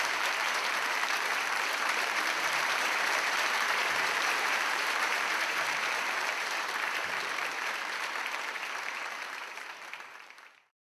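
Audience applauding steadily in a hall, a dense patter of many hands clapping, which fades and cuts off near the end.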